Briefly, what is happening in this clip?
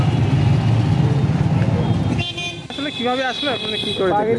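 Busy street noise.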